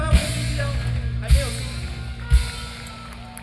Taipei EXPO Park - Taiwan rock band Fair
Zhongshan District, Taipei City, Taiwan, 27 October 2012, 16:28